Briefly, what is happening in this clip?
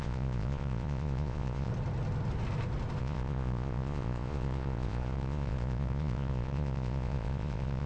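Detroit diesel engine of a Peterbilt 379 big rig running steadily at one constant speed, a deep even drone with no revving.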